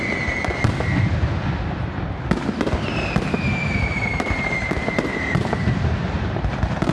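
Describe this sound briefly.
Fireworks finale: a dense, continuous run of aerial shell bangs and crackling.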